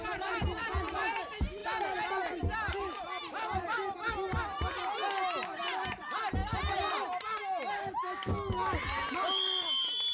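A group of people shouting and cheering excitedly over one another, with scattered low thumps. About nine seconds in, a referee's whistle gives one long steady blast, and the shouting drops away when it stops.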